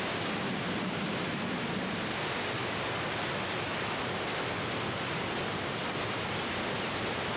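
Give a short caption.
Victoria Falls: the Zambezi's water pouring over the falls into the gorge, a steady, loud rush of falling water.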